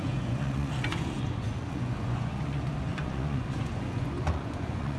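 French fries frying in a basket in a deep fryer, the oil bubbling and sizzling over a steady low mechanical hum, with a few faint clicks.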